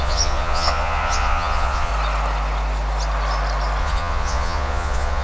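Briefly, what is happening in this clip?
Scattered short, high bird chirps over a steady low hum and faint hiss.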